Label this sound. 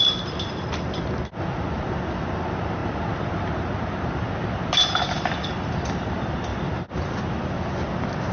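disc golf basket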